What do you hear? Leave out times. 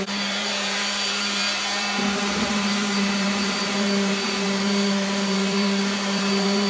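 Electric orbital sander running steadily with an even hum, grinding hardened epoxy resin drips off the back edge of a canvas.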